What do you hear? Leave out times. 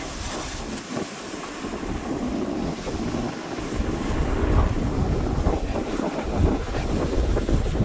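Snowboard sliding and carving down a groomed piste, its base and edges hissing and scraping over the snow, with wind buffeting the microphone.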